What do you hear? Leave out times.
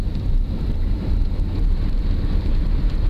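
Steady low rumble of a 4x4 driving along a wet sealed road, with engine and tyre noise heard from inside the cabin.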